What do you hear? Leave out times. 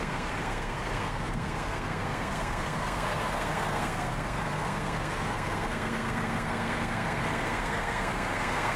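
1965 Porsche 356C 1600 SC's air-cooled flat-four running steadily while cruising at freeway speed, heard from inside the cabin together with tyre and road noise.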